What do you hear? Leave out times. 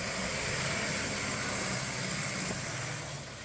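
Diesel farm tractor engines working hard through a mud pit, their pitch rising and falling with the throttle.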